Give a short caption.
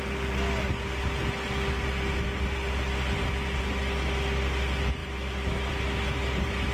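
Steady low rumble of a vehicle's engine and road noise while driving along a motorway, with a constant hum over it.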